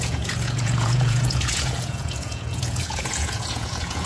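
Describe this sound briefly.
Tap water running and splashing in a steel kitchen sink as dishes are rinsed, with a few faint knocks of crockery.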